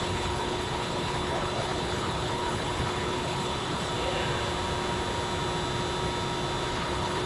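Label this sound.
background noise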